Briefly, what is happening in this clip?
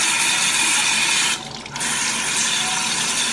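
Bathroom sink tap running steadily into the basin.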